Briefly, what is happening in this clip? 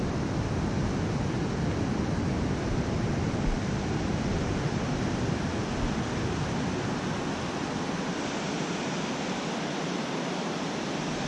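Ocean surf washing up the sand at the waterline: a steady rush of broken waves and foam.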